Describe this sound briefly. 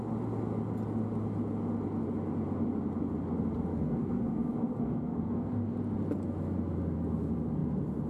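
Mazda MX-5's 1.8-litre 16-valve four-cylinder running through a Jetex Fortex sport exhaust while driving, with tyre and road noise. The engine note holds steady.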